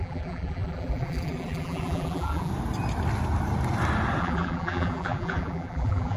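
Double-stack intermodal freight train rolling over a bridge: a steady low rumble of wheels on rail. A car drives by on the road beneath about three and a half seconds in, adding a swell of tyre noise with a few clicks.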